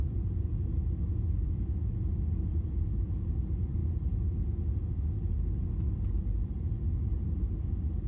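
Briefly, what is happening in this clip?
Cabin noise inside a Boeing 737-800: a steady low rumble of the engines and rushing air, unchanging throughout.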